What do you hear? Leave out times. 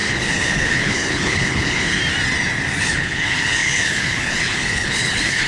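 A seabird colony: many birds calling at once in a continuous, overlapping chorus of short, shrill, rising-and-falling calls.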